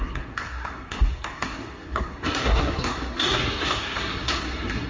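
A table tennis rally: the ball clicking sharply off the rackets and the table, one hit after another at an uneven pace.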